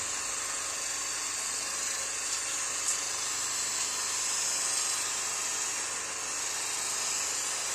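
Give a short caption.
Electric motor driving a polishing wheel on an extended shaft, a knife held against the spinning wheel: a steady motor hum under a continuous hissing rub as the knife is polished.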